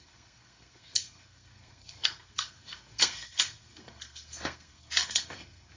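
Scattered sharp plastic clicks and taps, about eight at irregular intervals, from the trigger and plastic housing of a hot glue gun being handled and fitted together during reassembly.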